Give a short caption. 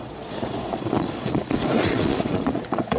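Scattered clicks, knocks and rustling of hand work on a car's steering wheel as the breaker bar and socket come off the loosened centre nut and the wheel is pulled at by hand.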